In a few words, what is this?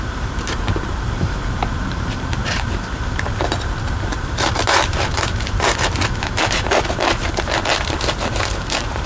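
bread cutting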